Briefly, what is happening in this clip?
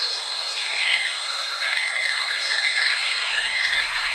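Nature ambience: a steady high-pitched insect drone with a busy chorus of short chirping calls over it, cutting in abruptly.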